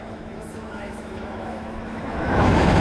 Soundscapes > Nature
Birds, Waves, Piano, Water, Voices - Biennale Exhibition Venice 2025
A mix of birds, waves, piano, water and voices. Very nice sound, rich and unexpected (to me). Sound recorded while visiting Biennale Exhibition in Venice in 2025 Audio Recorder: Zoom H1essential
ambience, biennale, bird, birds, exhibition, field-recording, nature, people, piano, talking, venice, voices, water, waves